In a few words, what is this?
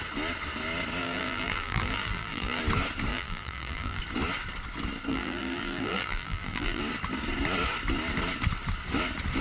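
motorcycle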